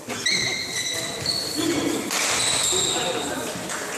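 Shoes squeaking on a badminton court floor: several high, thin squeaks during a rally, with a sharp hit about half a second in and voices echoing in a large hall.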